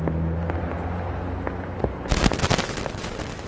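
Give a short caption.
Rainy street: a steady low rumble of road traffic with engine tones.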